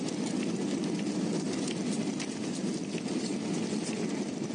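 Jet airliner cabin noise while the aircraft rolls along the runway: a steady low rush of engines and wheels heard from inside, with a few faint clicks and a sharper one near the end.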